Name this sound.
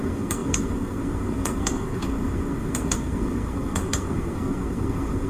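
computer mouse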